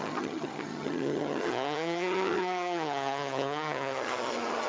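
Trial motorcycle engine revving: rising sharply about a second in, held high with a couple of quick blips of the throttle, then falling away gradually near the end.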